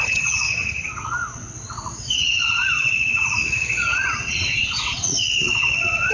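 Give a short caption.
Forest wildlife.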